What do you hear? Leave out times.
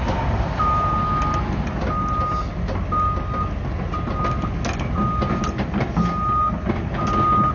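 Caterpillar 312E L excavator's diesel engine running under a steady low rumble while the machine tracks.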